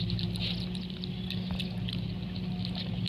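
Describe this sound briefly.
Puppy chewing and smacking as it eats from a plate, with irregular wet clicks and crackles.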